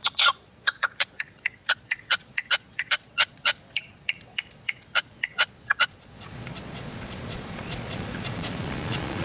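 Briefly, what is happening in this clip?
Caged decoy red-legged partridge calling.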